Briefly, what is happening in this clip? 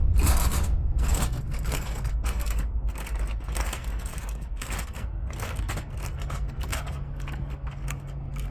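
Aluminium foil crinkling and crackling in irregular clicks as it is folded and crimped around fish by hand.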